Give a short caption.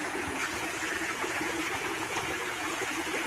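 Shallow rocky stream trickling steadily over stones, with a couple of faint knocks.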